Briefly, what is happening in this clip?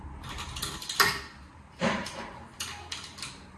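A wooden dining chair being assembled by hand: irregular clicks, taps and knocks of the wooden parts and metal fittings being handled and fastened.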